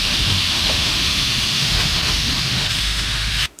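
A steak sizzling in a hot frying pan over a camping gas-canister stove: a steady hiss that cuts off abruptly shortly before the end.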